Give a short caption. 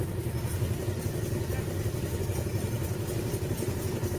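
A group of motorcycles idling together at a standstill: a steady, continuous engine rumble.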